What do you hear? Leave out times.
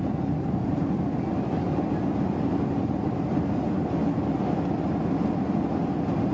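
Steady drone of an airliner cabin in flight: engine and airflow noise heard inside the passenger cabin, unchanging throughout.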